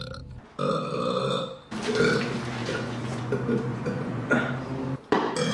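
A woman burping: a short burp about half a second in, then a long, drawn-out burp lasting about three seconds. A sharp click comes near the end.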